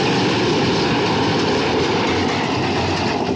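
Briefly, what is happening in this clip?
Tipping trailer dumping a load of cut stone blocks.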